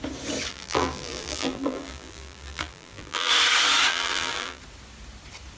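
Plastic CD jewel case being handled: a run of clicks and taps, the loudest a sharp snap about a second in, then about a second of rubbing and sliding as the case and paper booklet are handled.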